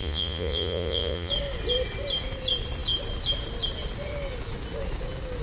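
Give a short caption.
A small songbird sings repeated phrases of quick, high notes at two alternating pitches, with short pauses between phrases.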